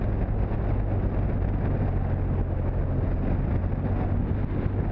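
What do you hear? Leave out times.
BMW R1200GSA's boxer-twin engine running steadily under way, with wind noise on the microphone.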